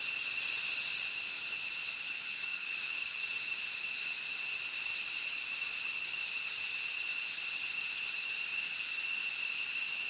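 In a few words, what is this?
jet engine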